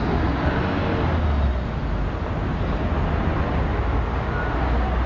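Street traffic noise picked up by a camcorder microphone: a steady wash with a low rumble underneath. The sound drops out briefly near the end at a tape cut.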